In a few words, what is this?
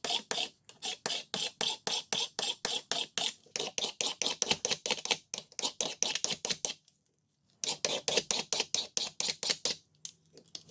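file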